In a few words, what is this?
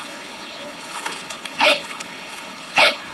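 capybara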